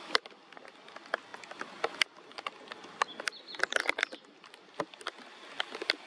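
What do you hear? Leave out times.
Rain pattering in many sharp, irregular drops.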